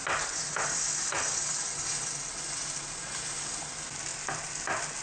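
Knife chopping shiitake mushrooms on a wooden cutting board: three sharp knocks in the first second and a half and three more near the end. Underneath, the steady sizzle of a flour-coated beef shank searing in hot oil in a pan.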